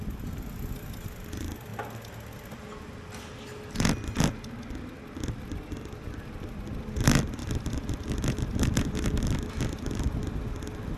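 Low, steady road-traffic rumble on a city street. There are a few sharp knocks about four and seven seconds in, then a run of quick clicks and rattles near the end.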